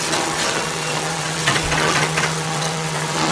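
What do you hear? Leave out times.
A metal ladle knocks and scrapes against a frying pan of daal as it is stirred, several irregular clatters over a steady kitchen hum and hiss.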